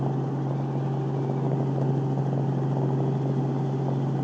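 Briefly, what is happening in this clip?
Robinson R44 helicopter heard from inside the cabin in flight: the steady drone of its six-cylinder Lycoming piston engine and rotor.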